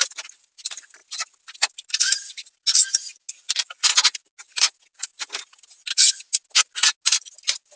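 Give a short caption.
Irregular short clacks, taps and scrapes of wooden boards and hand tools being handled while a melamine blockboard cabinet frame is put together.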